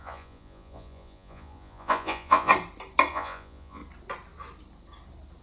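Metal spoon clinking and scraping against a ceramic bowl while scooping rice, a quick run of several clinks about one and a half seconds in and a couple of fainter ones after.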